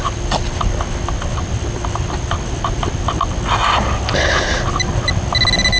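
Gloved hand scraping and crumbling soil in a dug hole, with scattered small ticks and rustles. About four and a half seconds in, a White's TRX pinpointer starts beeping, then holds a steady high tone: the sign of a metal target right there in the hole.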